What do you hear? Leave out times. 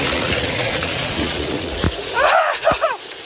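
Running and splashing water of water-park slides and fountains, a steady rush that changes abruptly at several cuts, with voices and short shouts in the background.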